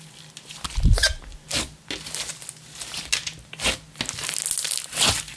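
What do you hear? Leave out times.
Hands kneading, folding and pressing a thick clear slime mixed with makeup and glitter, with a run of sticky crackles, clicks and squishes.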